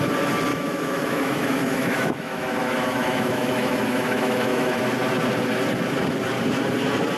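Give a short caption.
Twin-turbine Eurocopter EC155 helicopter lifting off and climbing away. The turbines and rotors run steadily and loudly.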